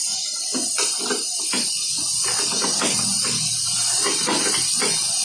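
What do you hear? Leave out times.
Irregular clicks and metal clinks of hand tools as a mechanic works on a Yamaha F1ZR motorcycle, with a steady high hiss behind. The engine is not running.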